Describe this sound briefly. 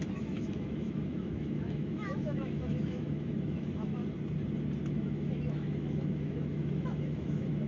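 Steady low drone of a Boeing 737's jet engines at taxi power, heard inside the passenger cabin as the airliner rolls along the taxiway after landing, with faint cabin voices in the background.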